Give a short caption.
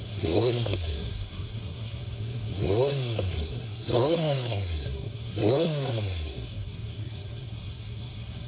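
Kawasaki ZRX1200R inline-four running through an aftermarket Yoshimura / Tsukigi Racing exhaust. It idles.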